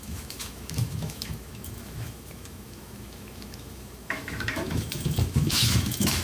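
Two cats play-fighting on a wooden floor: scattered light taps and thumps at first, then, about four and a half seconds in, a louder burst of scuffling, with paws scrabbling and bodies thumping on the floor for a few seconds before it dies down.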